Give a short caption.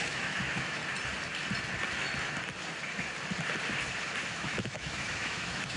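Steady rain falling on wet concrete pavement and puddles, with small splashes and knocks from hands digging leaves and trash out of a clogged street drain.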